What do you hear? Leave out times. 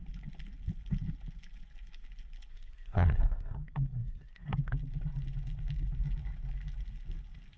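Underwater sound picked up through a diver's camera housing.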